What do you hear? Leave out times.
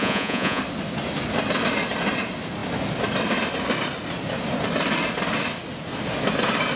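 Freight cars of a mixed freight train rolling past steadily, their wheels clattering over the diamond crossing in a repeating rhythm.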